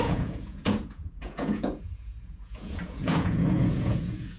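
Knocks and a scraping slide of a drawer being opened and rummaged through while a pair of pliers is fetched, with a louder knock about three seconds in.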